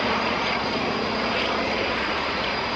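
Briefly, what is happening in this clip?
A VL Viima II biplane's Siemens-Halske Sh 14 seven-cylinder radial engine and propeller running steadily in flight.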